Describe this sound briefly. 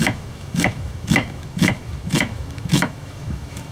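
Kitchen knife slicing an onion on a thick round wooden chopping board.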